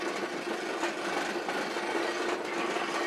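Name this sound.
saw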